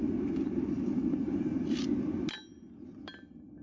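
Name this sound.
hammer on anvil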